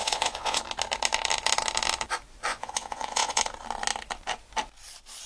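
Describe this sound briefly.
Drawing tools scratching on sketchbook paper in quick, dense strokes: a dip-pen nib inking lines and pencil hatching and shading.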